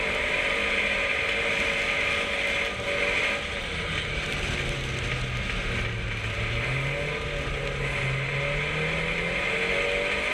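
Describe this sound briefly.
Race car's engine heard from inside the cockpit at racing speed, its revs climbing and falling over and over as the car accelerates and backs off through the bends.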